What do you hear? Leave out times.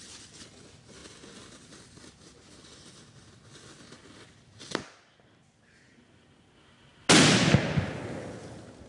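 A Dragon Egg firework burning and hissing.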